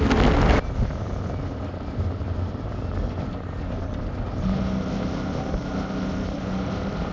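A 21-foot KingFisher aluminum boat's engine running fast over choppy water, with wind and hull noise. About half a second in, the sound cuts abruptly to a quieter, slower run, and a steady low hum comes in about four seconds in as the boat moves slowly through the harbor.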